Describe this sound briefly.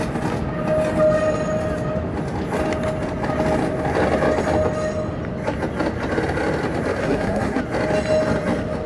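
Battery-electric shunting locomotive and flat wagons rolling slowly over yard track, a rumble with clicks and clanks that grows louder as they draw near.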